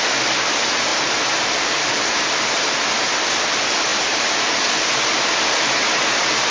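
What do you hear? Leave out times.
Heavy rain falling, a steady, even hiss that does not let up.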